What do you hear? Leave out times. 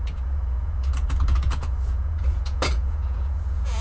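Typing on a computer keyboard: irregular runs of key clicks with short pauses between them, over a steady low hum.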